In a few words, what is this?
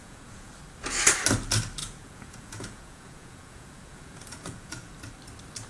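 hand tools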